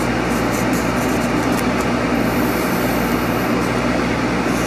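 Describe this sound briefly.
Graphite pencil scratching on paper in short strokes, faint over a steady background hiss.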